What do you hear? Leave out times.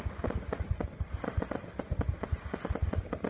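Aerial fireworks display.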